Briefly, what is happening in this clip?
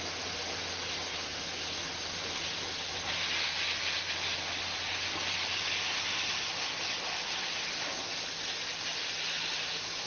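Dry ice blasting gun spraying a continuous, steady hiss of compressed air and dry ice pellets against a car's underbody, with a steady low hum underneath.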